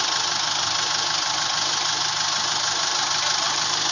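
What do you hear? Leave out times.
Tractor engine idling steadily with an even, unchanging running sound.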